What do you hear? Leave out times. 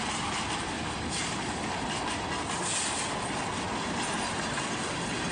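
Freight train rolling past, a steady clatter of its cars' wheels on the rails.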